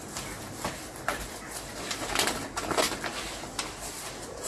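Florist's wrapping paper rustling and crinkling in short bursts as it is folded up around a bouquet, with one sharp crackle about three seconds in.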